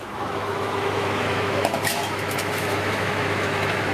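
Oven door clicking open, then the oven's fan running steadily with the door open, a baking tray clinking onto the oven rack about two seconds in, and the drop-down door being shut near the end.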